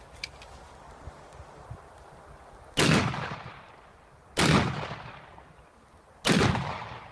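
Three shotgun shots, about a second and a half to two seconds apart, each followed by a long fading tail. A few faint ticks come before them.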